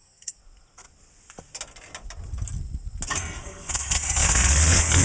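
Cold start of a 1969 Chevy C-10 truck's engine: a few clicks, then the starter cranks and the engine catches about four seconds in and keeps running, revving up near the end.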